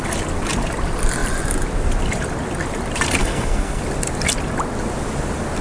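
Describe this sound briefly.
Wind and water lapping against a small open boat's hull, with recurring spells of a fishing reel being cranked and scattered sharp clicks as a hooked fish is played in.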